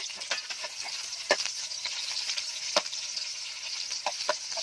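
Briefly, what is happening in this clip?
Garlic and chillies frying in hot oil in a thin metal wok, stirred with a metal spatula that scrapes and clicks against the pan over a steady sizzle.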